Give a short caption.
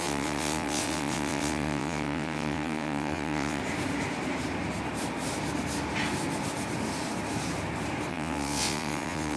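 Graphite pencil scratching over drawing paper in short, irregular strokes, over a steady low background hum.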